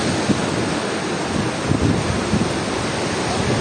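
Storm surf on the Black Sea making a steady rush, mixed with wind buffeting the microphone.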